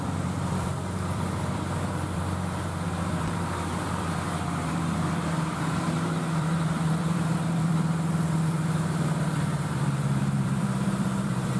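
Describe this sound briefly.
Diesel engine of a heavily loaded Fuso truck labouring slowly up a steep hill.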